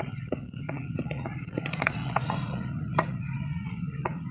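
Rusty iron pieces clinking and tapping against each other and the wooden block as they are handled: scattered light clicks with a few sharper clinks, over a steady low hum.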